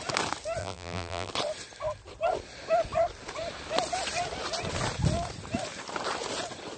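Hunting hounds barking in a quick run of short yelps, about four a second, as they run a rabbit. Dry brush crackles close by as it is pushed through.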